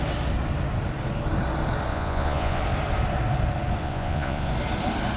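John Deere 6155R tractor's 6.8-litre six-cylinder diesel engine running at a steady speed, with a steady whine above the engine note.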